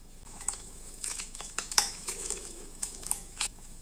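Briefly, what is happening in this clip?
Metal spoon faintly clinking and scraping against a glass bowl while stirring crushed chocolate biscuit crumbs and cream into a thick paste.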